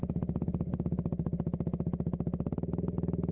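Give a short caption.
Yamaha WR450F dirt bike's single-cylinder four-stroke engine running close up under the rider.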